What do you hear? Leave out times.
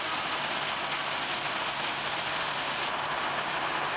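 Steady, even machinery noise with a low diesel engine hum underneath, from a Mack LE garbage truck running its hydraulics to tip up its Labrie split body and dump the load.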